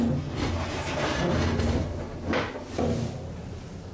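Sliding doors of a 1971 Asea-Graham inclined elevator closing with a knock, then two sharp clunks about half a second apart, over a low steady hum.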